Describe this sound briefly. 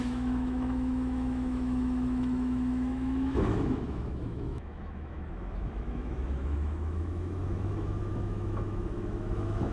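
Autocar/Heil front-loader garbage truck running with its engine held up at a steady pitch to work the hydraulics, with a few sharp metal bangs from the lift arms and container.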